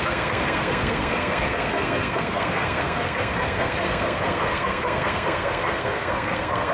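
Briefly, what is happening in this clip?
Coaches of a steam-hauled passenger train rolling past close by, wheels clattering over the rails.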